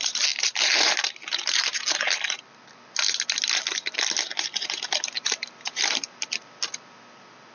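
Crinkling and tearing of thin trading-card packaging handled close up, in two runs of crackling with a short break about two and a half seconds in.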